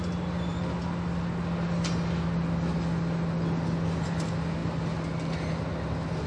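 Railpower genset diesel locomotive running with a steady low hum that sags slightly in pitch, with a few faint clicks.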